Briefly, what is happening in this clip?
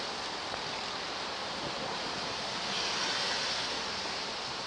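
Steady street-traffic noise heard while walking beside a road.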